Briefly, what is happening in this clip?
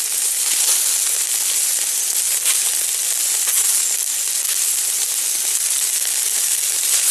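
Food sizzling as it cooks: a steady high hiss dotted with frequent small crackles and pops.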